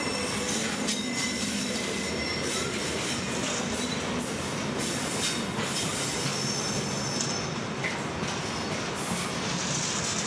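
Freight train rolling slowly past close by: a dead-in-tow Class 92 electric locomotive, then intermodal container wagons. There is a steady wheel-on-rail rumble with clattering over the rail joints and a few thin, high wheel squeals.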